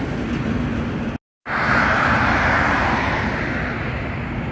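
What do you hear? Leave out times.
Road traffic going past close by, cars swelling and fading in turn.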